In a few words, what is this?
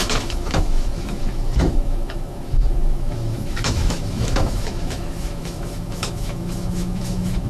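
card pack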